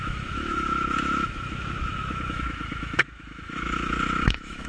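Dirt bike engine running under way, with a sharp knock about three seconds in, after which the engine briefly drops off before picking up again, and a second knock about a second later.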